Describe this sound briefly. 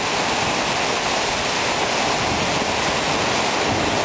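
Waterfall plunging from a sea cliff into the ocean.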